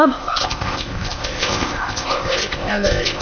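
Cross-country skis and poles on hard-packed snow: a quick run of sharp clicks and scrapes from pole plants and ski strides, under faint distant voices.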